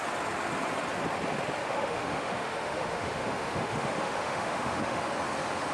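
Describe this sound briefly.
Diesel fire engines driving slowly past one after another, engines running, with wind noise on the microphone.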